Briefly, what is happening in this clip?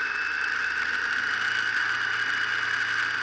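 Motorcycle engine running under way, its pitch stepping up and down several times as speed and throttle change, under a steady high whine and rush of wind and road noise.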